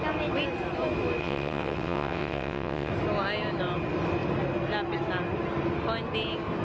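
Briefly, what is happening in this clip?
Crowd chatter: many people talking at once in a queue, over a steady mechanical hum with a thin high whine that runs unbroken throughout.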